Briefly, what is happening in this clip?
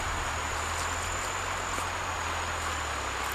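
A steady high insect drone over open-air ambience.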